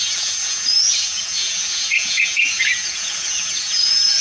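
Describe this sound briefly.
Small birds calling in a regular repeating pattern.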